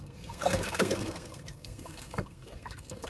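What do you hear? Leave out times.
Water sloshing and trickling in a bass boat's livewell as hands and bass move in it.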